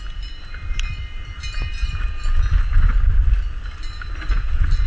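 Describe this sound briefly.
Wind rumbling on an action camera's microphone during a fast mountain-bike descent on a Canyon Strive, with tyres hissing over dusty dirt and gravel and frequent sharp clicks and knocks from the bike over bumps.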